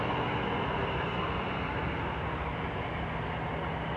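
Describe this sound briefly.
TCDD DE 22000-class diesel-electric locomotive and its passenger train running away into the distance: a steady low engine drone under rail rumble, slowly fading.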